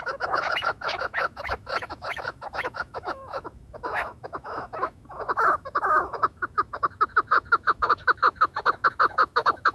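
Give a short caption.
Caged chukar partridges calling.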